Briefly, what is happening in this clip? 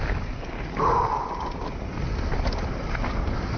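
Wind rushing over the microphone of a mountain bike's onboard camera, with the tyres rolling over a slightly moist dirt trail at speed.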